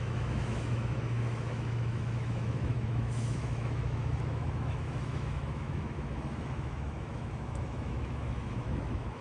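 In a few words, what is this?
diesel locomotive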